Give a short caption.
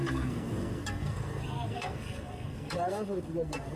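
Metal spatula scraping and clinking on a large flat iron griddle (tawa) as meat in gravy sizzles and is stirred.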